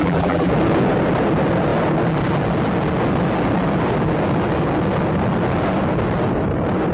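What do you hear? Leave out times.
Rumble of a huge demolition explosion and fireball.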